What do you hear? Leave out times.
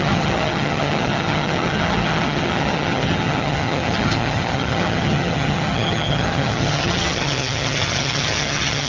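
Floodwater rushing through a street, a steady noisy wash.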